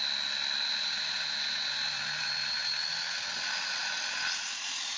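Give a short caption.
Angle grinder running at full speed with its clamp nut and flange ground against a steel bar, a steady high whine with grinding hiss, to wear away the broken cutting disc jammed between flange and nut.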